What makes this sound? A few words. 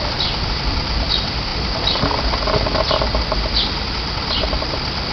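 cat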